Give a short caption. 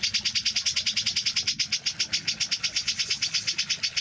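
Grey-cheeked bulbul (cucak jenggot) chattering in rapid, evenly repeated notes over a running-water background.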